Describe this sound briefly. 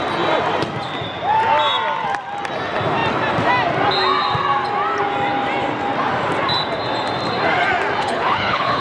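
Indoor volleyball rally in a large hall: ball contacts and bounces on the court over a steady din of players calling and spectators chattering and cheering, with sharp impacts scattered throughout.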